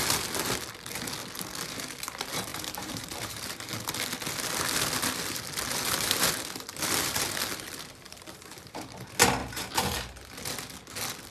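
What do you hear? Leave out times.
A clear plastic bag crinkling and rustling as hands open it and handle the packed weather vane parts inside. The sound swells and fades with the handling.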